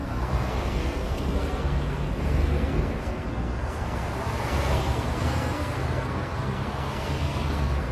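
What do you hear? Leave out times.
Car driving in road traffic: a low engine hum over road noise that swells and eases several times.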